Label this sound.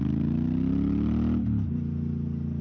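motorcycle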